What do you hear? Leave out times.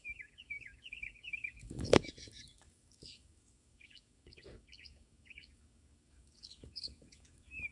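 Northern mockingbird singing: a faint, continuous run of short, varied high-pitched phrases and chirps, each different from the last, with brief pauses between.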